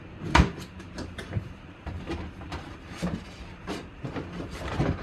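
Cardboard box being cut and opened by hand: a sharp knock under half a second in, then a run of short scrapes and rustles as the lid and flaps are pulled off and packing paper is moved.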